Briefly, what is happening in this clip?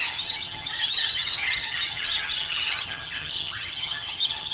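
A dense, unbroken chatter of many small caged parrots, budgerigars and lovebirds, chirping and squawking all at once.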